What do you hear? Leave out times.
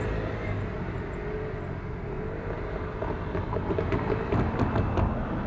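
Railway depot noise around a standing Keikyu 1000 series train.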